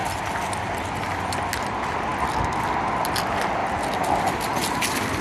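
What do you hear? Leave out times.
Footsteps on a gravel trail, a steady run of short scuffs and steps.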